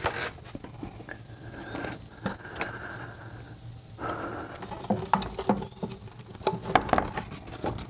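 Plastic intake plenum being worked loose and lifted off a V6 engine: scattered clicks, knocks and plastic scraping, busier in the second half.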